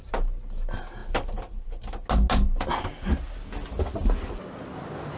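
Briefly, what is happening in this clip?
A scatter of wooden knocks and bumps.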